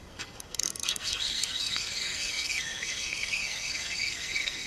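Ultralight spinning reel being cranked on a retrieve, its gears giving a steady whirring whine that wavers in pitch with each turn of the handle. A few sharp clicks come just before the whine starts, about a second in.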